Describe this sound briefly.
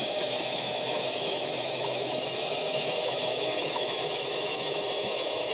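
Steady underwater hiss picked up through a camera's underwater housing, with a few faint, sharp clicks scattered through it.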